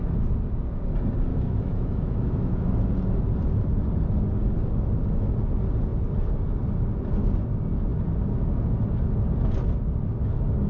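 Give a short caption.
2014 Porsche 911 on the move: its flat-six engine runs under steady tyre and road noise, the engine note shifting up and down with the pace.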